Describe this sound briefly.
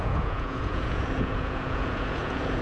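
Wind rushing over the microphone and tyres rolling on a paved path while riding an electric scooter at speed.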